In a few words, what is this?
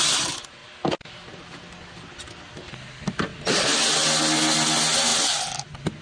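power tool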